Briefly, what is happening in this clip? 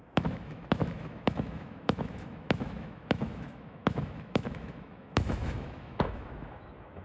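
Aerial firework shells bursting in a long series of sharp bangs, each trailing off in a low rolling echo.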